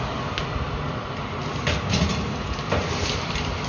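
A metal pizza pan being pulled out of a hot oven over the wire rack, with a few sharp metallic clicks and knocks about a second apart over a steady low rumble.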